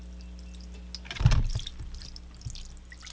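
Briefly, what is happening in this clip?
Water being poured from a glass measuring cup into a shallow plastic tray lined with towels.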